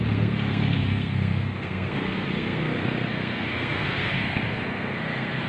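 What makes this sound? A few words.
motorcycle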